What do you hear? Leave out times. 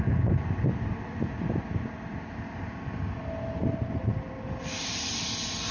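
New York City subway train of R46 cars clattering as its wheels knock over rail joints.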